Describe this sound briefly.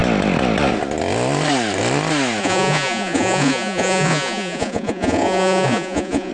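Gas chainsaw cutting through a tree, revved up and down in short bursts.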